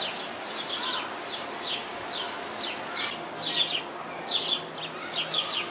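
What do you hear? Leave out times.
Small backyard songbirds chirping.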